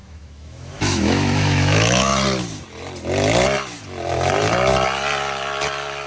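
Side-by-side UTV engine revving up and down in repeated bursts, starting suddenly about a second in, with a few sharp knocks and scrapes as it crawls over rocks.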